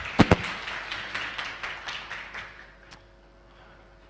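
A small audience clapping briefly, the applause thinning out and dying away about three seconds in, with two sharp knocks near the start. A faint steady room hum follows.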